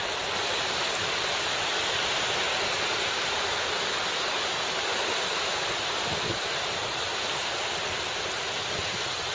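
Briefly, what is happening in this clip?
Steady rushing wash of small waves and sea water around the people and kayak, an even, unbroken noise.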